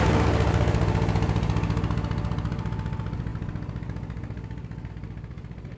Fellheim, Deutschland - Tractor Oldtimer Driveby
Driveby of a tractor
Germany, 18 August 2012, 16:00